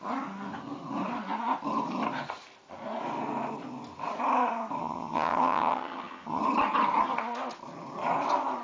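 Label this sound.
dog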